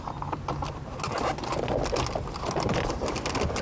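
Scattered sharp clicks, knocks and light rattling of hard plastic and metal as the car radio unit and its wiring are pushed back into the dashboard, with one sharp click about a second in and another near the end.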